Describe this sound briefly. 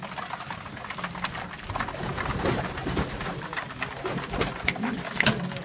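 A flock of racing pigeons pecking grain from a plastic feeder tray: quick, irregular taps and clicks of beaks on seed and tray.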